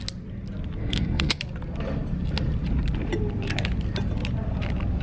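Crab legs being cracked and picked apart by hand: irregular sharp snaps and clicks of shell, with two louder cracks in the first second and a half, over a steady low background hum.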